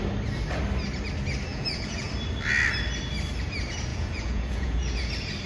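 Small birds chirping in the background, with one louder bird call about three seconds in, over a steady low hum.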